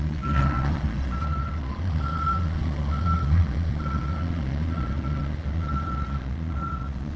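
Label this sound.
backhoe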